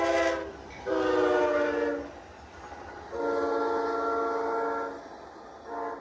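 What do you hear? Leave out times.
Locomotive air horn sounding a multi-tone chord in a series of blasts ending long, long, short, long: the standard warning for a road grade crossing. A low rumble from the train runs beneath it.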